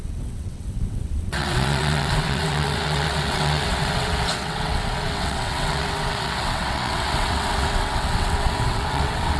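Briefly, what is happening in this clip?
Engine of a homemade tracked rice harvester converted into a rice transporter, running steadily at constant speed.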